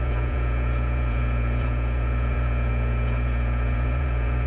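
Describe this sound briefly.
Peugeot 208 R2 rally car's 1.6-litre four-cylinder engine idling steadily with the car standing still, heard from inside the cabin.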